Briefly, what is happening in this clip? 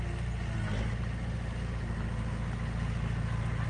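Crawler bulldozer running with a steady low engine hum as it pushes loose soil with its blade.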